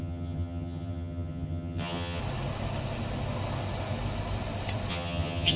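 A steady low hum, joined about two seconds in by a steady rush of blown air from the soldering bench. Near the end there are three sharp clicks, two of them close together.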